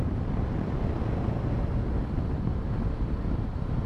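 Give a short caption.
Loud, steady wind noise on a helmet microphone while riding a Suzuki GSX-S1000GT motorcycle, with the bike's running and road noise underneath. The external microphone sits in a dead cat inside the helmet's cheek pad pointing downwards, which lets the wind through.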